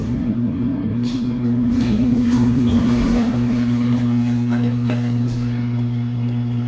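Modernized Dover traction elevator's car doors sliding open, with a few light clicks and knocks, over a steady low hum.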